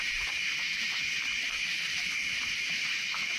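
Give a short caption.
Virginia opossum chewing its food, heard as many small irregular clicks, over a steady high chorus of night insects.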